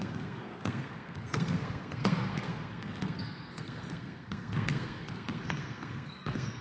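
Irregular knocks and thuds on a hard surface, with a few short high squeaks about halfway through and near the end.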